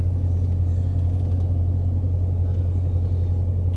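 2015 Dodge Challenger R/T Scat Pack's 6.4-litre HEMI V8 idling, a steady low hum heard from inside the cabin.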